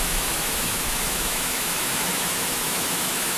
台灣宜蘭縣南澳鄉東岳村 - 新寮瀑布 xin liao waterfall